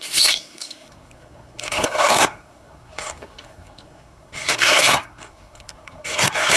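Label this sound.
cordless drill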